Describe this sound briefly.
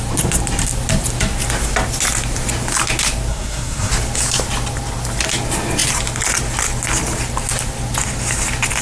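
Paper crinkling and crackling in the hands as a die-cut paper word sticker is peeled and picked from its backing sheet, a run of small irregular crackles and rustles.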